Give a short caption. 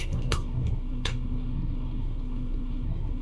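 A few faint crinkles and ticks of a plastic candy packet being handled in the fingers.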